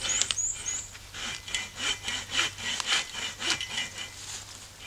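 Light hand saw cutting through a dead dogwood trunk in steady back-and-forth rasping strokes, about two a second.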